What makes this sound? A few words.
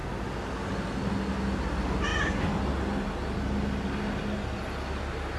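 cat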